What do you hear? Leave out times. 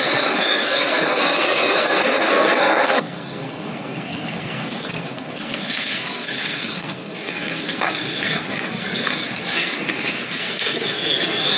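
1/8-scale RC Land Rover Defender crawler driving over a forest trail: its electric motor and drivetrain running as the tyres crunch over pine needles, twigs and stones, with sharp clicks and cracks here and there.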